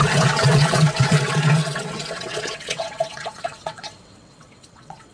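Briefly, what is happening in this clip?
Water pouring from a plastic jerrycan into a plastic drum.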